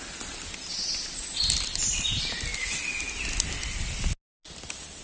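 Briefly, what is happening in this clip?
Footsteps rustling and crackling through dry fallen leaf litter, faint.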